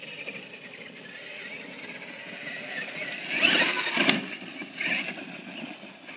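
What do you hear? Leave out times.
Traxxas X-Maxx electric RC monster truck driving on dirt and gravel, its brushless motor and drivetrain whining up and down with the throttle. There are four loud bursts of spinning tyres and flung gravel.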